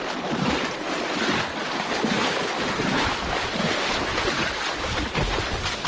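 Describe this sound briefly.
A person wading across a shallow river: steady splashing and rushing water as the legs push through the current.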